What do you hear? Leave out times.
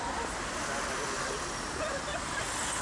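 Steady street traffic noise from cars moving along a city street, with faint voices in the background.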